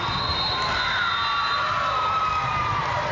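Steady crowd din of a volleyball hall with several matches in play: players and spectators cheering and shouting, with some long held calls and ball strikes, echoing in the large hall.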